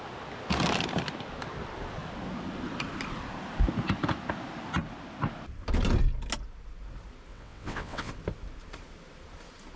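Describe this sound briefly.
Handling noises beside the truck: a plastic bag rustling and a string of knocks and taps against the vehicle's body, over a steady outdoor hiss.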